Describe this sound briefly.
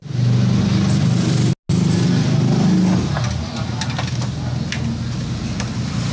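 A brief voice.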